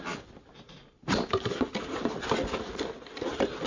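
A small cardboard mailer box being torn open by hand: a sharp snap about a second in, then a continuous crackling rustle of cardboard flaps and bubble wrap around a boxed figure.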